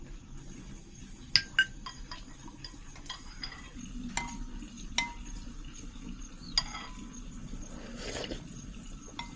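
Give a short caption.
Dishes and cutlery clinking and knocking now and then.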